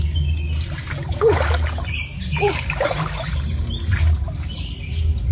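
Water trickling faintly over a low, steady rumble, with a few short faint sounds around one and a half and two and a half seconds in.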